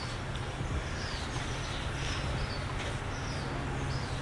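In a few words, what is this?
bird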